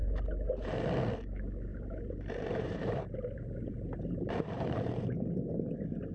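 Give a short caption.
Muffled underwater water noise heard through a camera housing.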